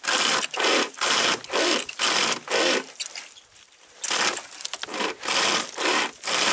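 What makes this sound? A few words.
pocket chainsaw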